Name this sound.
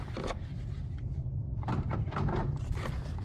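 power ratchet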